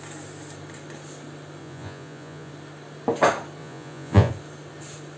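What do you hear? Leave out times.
Kitchen utensils knocking against the pan and stovetop over a steady low hum.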